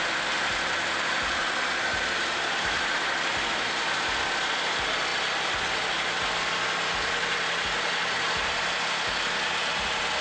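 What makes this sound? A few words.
tractor engine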